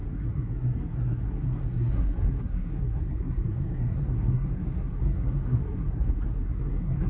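Steady low road rumble of a car cruising at city speed, heard from inside the cabin.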